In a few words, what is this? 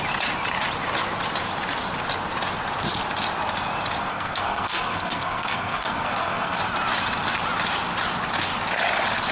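horse hooves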